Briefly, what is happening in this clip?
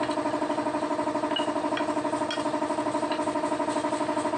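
A machine motor running steadily at one constant pitch throughout, with scattered clinks and brush scrubbing as a metal motorcycle engine cover is cleaned in a bucket of gasoline.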